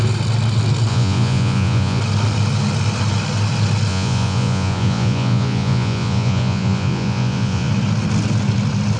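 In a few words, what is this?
dragster engine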